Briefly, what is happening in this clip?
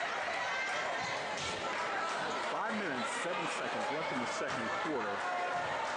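A basketball bouncing on a gym's hardwood floor among the voices of spectators and players talking.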